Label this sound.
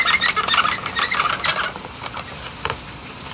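marker on balloon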